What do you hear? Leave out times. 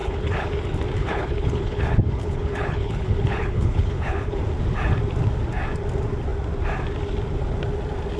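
Wind buffeting an action camera's microphone while riding a bicycle, with rumble from the bike.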